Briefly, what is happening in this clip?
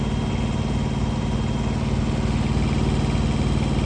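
Diesel engine idling steadily, a close, even drone that holds the same speed throughout.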